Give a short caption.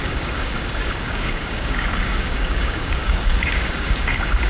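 Kayak paddle strokes dipping and splashing in fast-flowing creek water over a steady wash of current.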